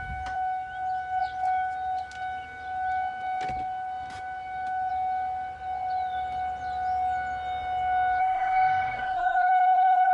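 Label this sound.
warning siren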